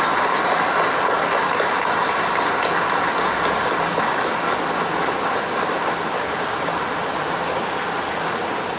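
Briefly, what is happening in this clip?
Applause from a crowd, many hands clapping together, slowly easing off.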